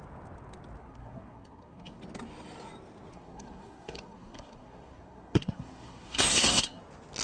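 Metal cookware being handled with clinks and clatter: a sharp knock about five and a half seconds in, then two loud clattering bursts, the longer one about half a second.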